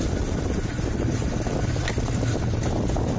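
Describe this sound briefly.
Motorcycle engine running steadily while riding, with a constant low hum under road and wind noise.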